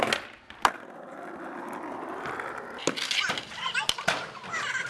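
Skateboard: a sharp clack of the board about a second in, then wheels rolling steadily on pavement, followed by several more board clacks.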